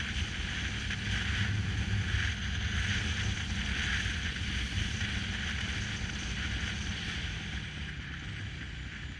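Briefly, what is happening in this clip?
Cruiser motorcycle engine running at road speed under a strong rush of wind noise.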